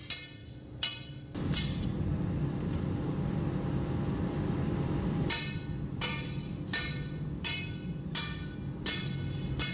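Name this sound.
hammer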